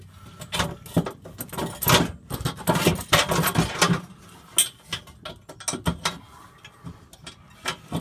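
Hand wrench loosening the nut on a U-bolt clamp around a car's exhaust pipe: quick runs of metal clicks and clinks, busiest in the first half, then sparser.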